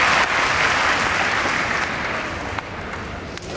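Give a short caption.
Large arena crowd applauding a sumo wrestler's ring-entering ritual.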